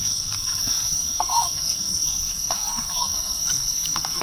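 Steady high-pitched chorus of night crickets, with a few faint clicks.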